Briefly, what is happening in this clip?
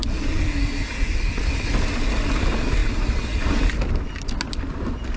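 Mountain bike ridden at speed over a rocky trail, its tyres and frame clattering and rattling over the stones, with wind rushing over the microphone.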